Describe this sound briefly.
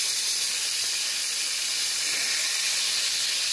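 Whole koi fish frying in a wok of hot oil: a steady sizzle and hiss.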